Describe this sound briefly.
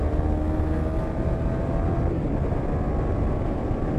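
Yamaha sport motorcycle's engine accelerating.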